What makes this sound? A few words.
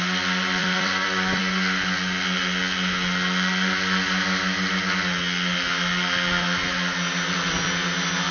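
drone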